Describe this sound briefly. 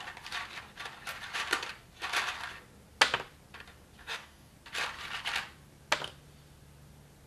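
Knockoff LEGO-style plastic building bricks being handled and pressed together: irregular clicks and clacks of hard plastic.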